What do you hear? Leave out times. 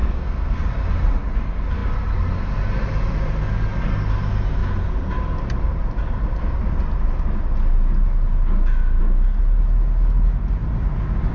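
Car driving through city traffic.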